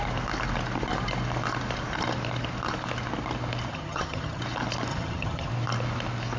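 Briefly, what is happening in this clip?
Ice skate blades clicking and scraping on the rink ice as skaters stride past.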